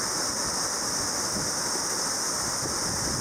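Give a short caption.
Whitewater river rapids rushing steadily, with wind buffeting the microphone.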